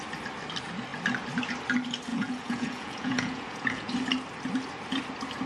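A bottle of red wine (Cabernet Sauvignon) being poured in a steady stream into a glass drink dispenser of chopped fruit. The wine splashes into the jar and the bottle neck gurgles unevenly.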